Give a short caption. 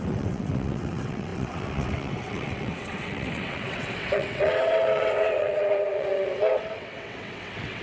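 Steam locomotive running past with a low rumble.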